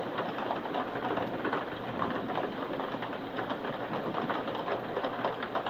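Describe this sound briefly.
Heavy thunderstorm rain falling.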